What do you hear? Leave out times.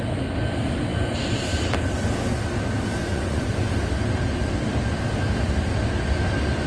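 Train hauled by locomotive 1433 approaching and passing alongside the platform.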